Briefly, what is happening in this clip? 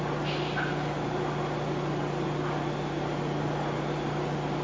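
Steady low hum and whir of laundromat machines running, with a few faint ticks.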